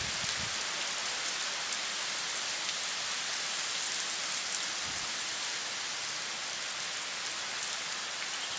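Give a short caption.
Heavy rain pouring down steadily on a paved driveway and lawn, a dense, even hiss.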